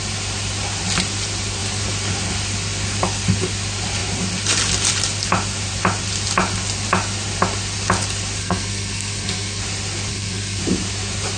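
Pan of minced chicken and vegetables sizzling quietly as it stews on low heat, with a steady low hum under it. About halfway through there is a run of light clicks, roughly two a second.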